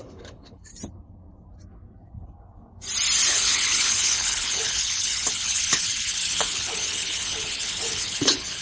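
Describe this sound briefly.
Raw diced chicken frying in oil on a hot Blackstone flat-top griddle.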